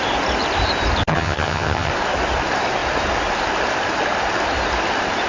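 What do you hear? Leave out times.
Steady rushing of flowing water, with faint high chirps here and there.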